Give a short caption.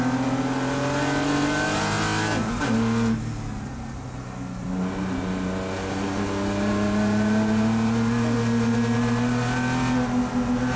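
Onboard sound of a Spec Boxster race car's flat-six engine at racing speed: the pitch climbs steadily under acceleration and drops sharply at several shifts and braking points.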